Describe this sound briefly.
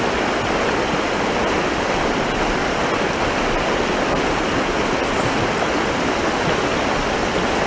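River water rushing steadily. It cuts in abruptly after a brief silence.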